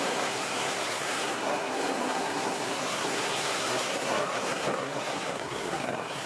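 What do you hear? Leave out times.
Wind rushing over the microphone, with a radio-controlled aircraft flying.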